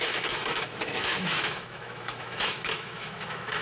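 Steel ball bearings rolling along the rails of a mechanical demonstration board, giving irregular clicks and clacks as they knock along the track and trip the switches that release the next pattern of balls. The loudest click comes about two and a half seconds in.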